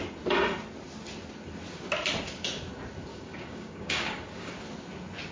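Short handling noises in a classroom: paper pages being turned and a few knocks and scrapes, the loudest knock about half a second in.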